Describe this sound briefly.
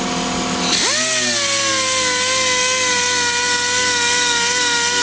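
Random orbital sander running steadily while sanding body filler on the bare steel of a car's engine bay.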